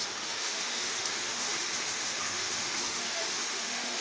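Heavy rain falling steadily, an even dense hiss, with the faint crackle of an arc welder near the start.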